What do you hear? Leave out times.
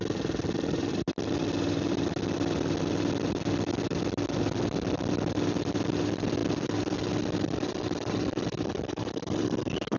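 Motorcycle engine running at a steady cruise, heard onboard under wind and road noise.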